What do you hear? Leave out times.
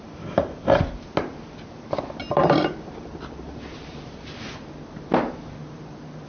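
A series of about nine separate light knocks and clinks as kitchen items are handled and set down on a hard surface.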